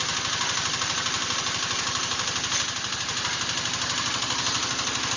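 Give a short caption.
Diesel engine of a portable water well drilling rig running steadily with a fast, even chugging.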